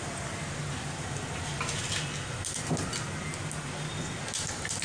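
Mustard seeds sizzling in hot oil in a pan during tempering, with scattered sharp pops about halfway through that grow dense and loud near the end as the seeds start to splutter.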